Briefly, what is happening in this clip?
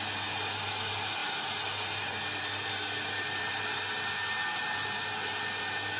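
Omni CNC router spindle running steadily while its engraving bit cuts a white cylinder turned on the rotary axis: a steady high whine over a continuous hiss.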